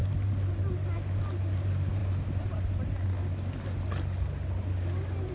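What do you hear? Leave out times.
A small motor boat's engine runs at low speed as a steady low drone.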